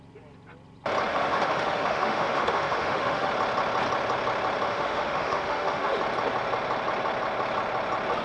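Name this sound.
truck engine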